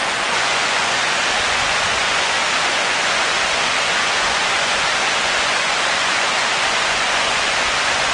Towson, MD, USA - Over the Water
Boom pole held out over the waterfall of the dam at Lake Rowland.
28 November 2016, 13:59